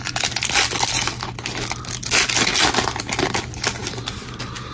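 Trading-card pack wrapper crinkling and tearing as it is opened: irregular crackles, loudest about a second in and again between two and a half and three seconds in, then thinning out.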